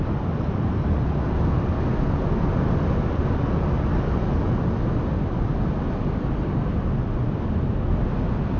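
Steady low rumble of city street noise heard from a moving bicycle: traffic and wind on the microphone, even in level throughout.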